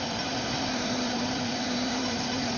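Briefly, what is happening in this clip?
CNC wood-carving router running with a steady hum.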